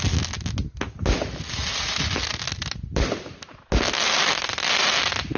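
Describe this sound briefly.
A 110-shot, 25 mm-calibre fireworks cake firing: a string of sharp shots and crackling bursts.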